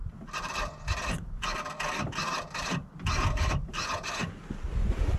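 Electric actuators on the hydraulic control valve of a 1999 Bobcat 864 skid steer (AHC hand-control system) whirring in a series of short bursts, about seven or eight, as the joystick is moved with the key on, a test of which control directions still respond.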